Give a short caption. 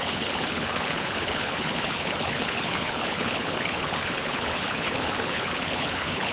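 Steady rainfall, an even hiss of falling rain with no change through the whole stretch.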